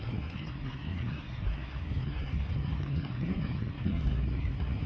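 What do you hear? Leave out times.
Distant train running across open country.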